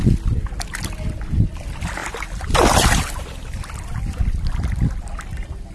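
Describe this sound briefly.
Water sloshing and lapping close to the microphone.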